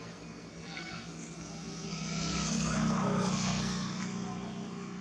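A motor engine humming, swelling to its loudest about three seconds in and then fading, as a vehicle passing by.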